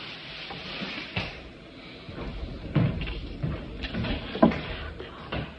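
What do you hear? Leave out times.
Eating at a table: a plastic fork taps and scrapes on a plate in a series of small, irregular clicks, with some chewing.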